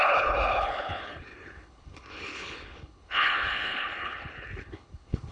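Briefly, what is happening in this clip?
A nauseous man breathing heavily through his mouth.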